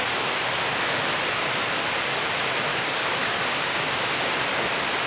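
Steady, even rushing noise aboard a moving boat on a lake, water and wind streaming past. It holds constant, with no engine tone or separate splashes standing out.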